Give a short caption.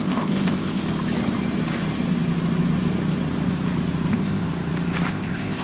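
A horse's hoofbeats on soft arena footing, faint and irregular, over a steady low hum.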